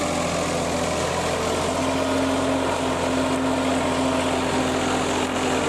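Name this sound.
tractor engine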